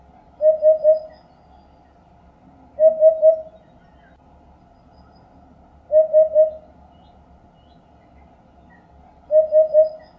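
Eurasian hoopoe singing: four phrases, each of three quick, low hoots, a few seconds apart.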